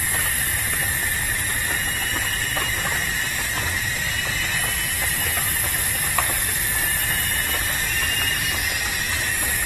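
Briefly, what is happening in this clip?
Forest insects buzzing in a steady chorus.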